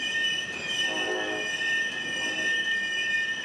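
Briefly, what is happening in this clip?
Freight train of covered hopper cars rolling past, its wheels squealing steadily on the curve over the rumble of the cars.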